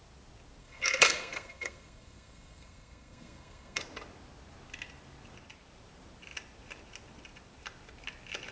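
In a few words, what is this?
mouse trap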